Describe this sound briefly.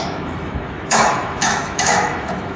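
Steel combination wrench loosening the nuts on a satellite dish's mount clamp.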